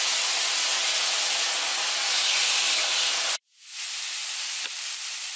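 Marinated chicken breasts sizzling on a hot griddle pan, a steady hiss. A cut a little under three and a half seconds in breaks it off, and the sizzle resumes somewhat quieter as the breasts sear.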